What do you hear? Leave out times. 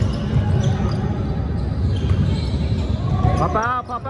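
A basketball being dribbled on a hardwood gym court, with voices of players and spectators echoing in the large hall.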